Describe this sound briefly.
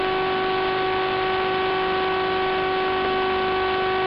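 Steady electrical buzz on the FPV video link's sound channel: one unchanging tone with a row of overtones over a hiss. It does not follow the throttle, so it is interference, not the motor.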